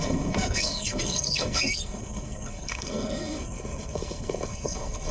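A sharp knock about half a second in, then a second or so of rattling and scraping, then a few light knocks: gear being handled aboard a plastic fishing kayak while a marker buoy is taken up over the side.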